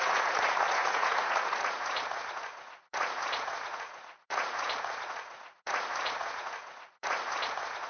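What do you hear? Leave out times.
Audience applause.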